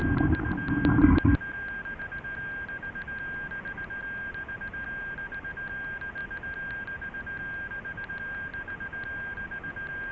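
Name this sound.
background noise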